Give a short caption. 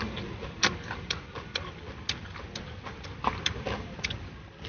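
Close-up eating sounds: chewing of fried tofu wrapped in perilla leaves, with irregular wet mouth clicks and lip smacks.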